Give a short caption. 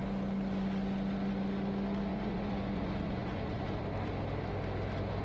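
Kohler Command PRO ECV650 EFI V-twin engine of an Exmark Turf Tracer walk-behind mower running steadily at mowing speed, its blades cutting thick grass.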